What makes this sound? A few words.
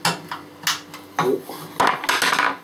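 hand tools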